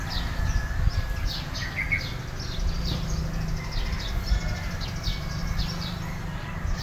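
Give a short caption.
Many birds chirping and calling: quick short high chirps throughout.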